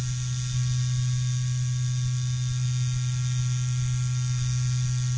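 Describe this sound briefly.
A steady low hum, one deep tone held unchanged throughout.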